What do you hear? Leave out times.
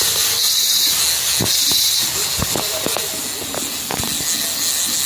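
Fishing reel clicking rapidly in long stretches, a high rattling buzz that breaks off and starts again several times.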